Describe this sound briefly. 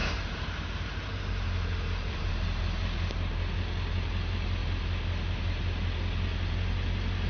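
Ford 7.3L Power Stroke V8 turbodiesel just fired on a hot restart, heard from inside the cab.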